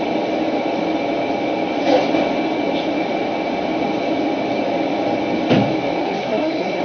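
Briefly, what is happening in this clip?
Steady machine hum with a thin high whine, broken by a few short knocks.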